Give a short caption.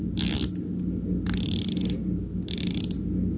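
Ratcheting dive bezel of a Davosa Ternos Black Suit watch turned by hand in five short turns, each a quick run of clicks. The action is nice and audible and solid, with next to no back play.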